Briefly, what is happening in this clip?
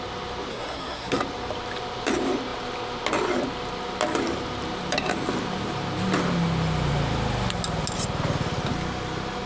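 Metal spatulas knocking and clinking against a large metal pan while stirring tteokbokki in broth, a dozen or so sharp knocks spread unevenly, over a steady electrical hum.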